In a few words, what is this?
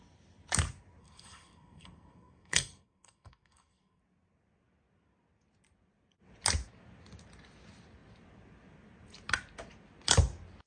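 slime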